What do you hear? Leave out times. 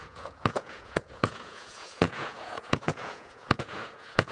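Basketballs bouncing on a concrete floor and banging off the backboard and rim: many sharp thuds in an irregular series, each echoing around a large, empty metal-walled building.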